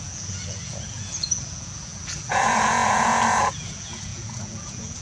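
A single animal call lasting about a second, starting and stopping abruptly in the middle, over a steady high-pitched whine.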